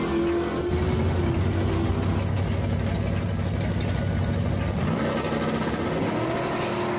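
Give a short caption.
Drag-racing cars' engines at full throttle down the strip, the pitch climbing as each car accelerates.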